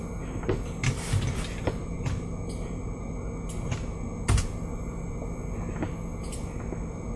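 Several sharp computer mouse clicks over a steady low hum, the loudest a little past halfway.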